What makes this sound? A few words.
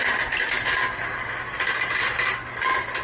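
marble run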